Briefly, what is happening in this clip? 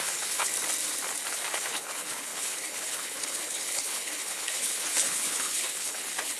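Bicycle tyres rolling over a loose gravel road, a dense steady crackle of many small ticks.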